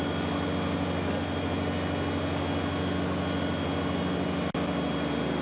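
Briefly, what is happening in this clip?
Kubota BX subcompact tractor's three-cylinder diesel engine running steadily while it mows across a steep bank.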